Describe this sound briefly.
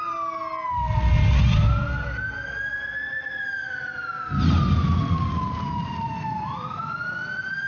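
A siren wails in slow up-and-down sweeps.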